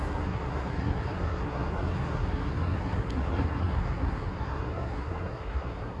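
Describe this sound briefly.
Steady low rumble and hiss of a train, with no break or change in level.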